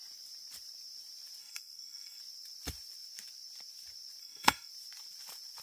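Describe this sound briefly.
Three sharp knocks.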